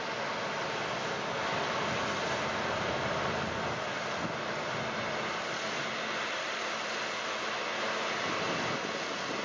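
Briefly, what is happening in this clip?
A quadcopter drone's propellers and motors whining steadily, with a rushing hiss of air over them.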